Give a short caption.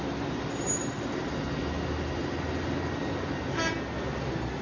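Roll-off truck's diesel engine idling.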